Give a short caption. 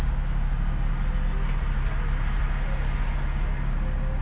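Car engine idling with a steady low hum while stopped at a light.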